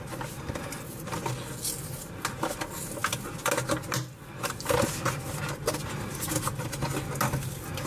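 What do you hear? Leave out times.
A cardboard retail box with a plastic hang tab being handled and opened by hand: irregular taps, clicks, scrapes and rustles of the paperboard as the sealed flap is worked open.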